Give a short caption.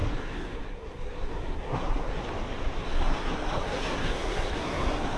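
Ocean surf breaking in a steady rush, with wind buffeting the microphone in a low rumble.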